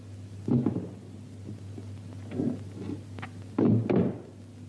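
Dull wooden thumps as a large wooden-framed sign is carried and set down against a wooden post: a small knock about a second in, then the loudest double thunk about four seconds in. A low steady hum runs underneath.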